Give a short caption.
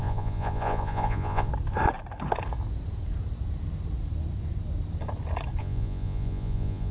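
Steady high insect chorus over a low rumble, broken by a few sharp clicks.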